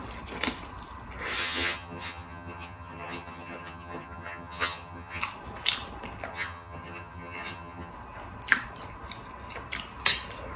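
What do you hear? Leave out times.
A person eating chewy instant ramen noodles close to the microphone: wet chewing and smacking throughout.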